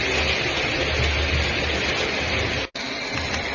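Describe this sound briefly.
Model electric trains running along the layout's track.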